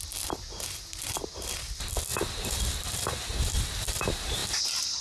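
Black peppercorns being crushed under a stone roller on a flat grinding stone (ammi kal): five sharp cracks, about one a second, as the roller is worked back and forth.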